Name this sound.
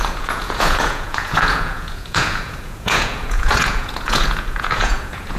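footsteps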